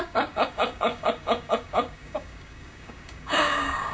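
A woman laughing hard in rapid breathy pulses, about five a second, that die away after about two seconds. A long breathy sound follows near the end.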